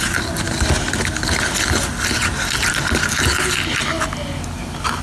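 A stick stirring watered-down paint in a small plastic cup: soft, irregular wet clicks and scrapes as it knocks against the cup's sides.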